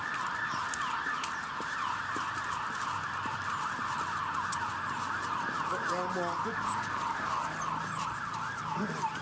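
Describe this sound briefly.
Emergency vehicle siren in fast yelp mode.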